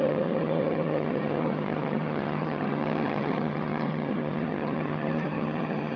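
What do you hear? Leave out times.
Kvaerner Fjellstrand 35M Foilcat high-speed ferry's gas turbines running as it manoeuvres slowly to berth: a steady rumble and low hum, with a whine that comes and goes and wavers in pitch, over water churning at the stern.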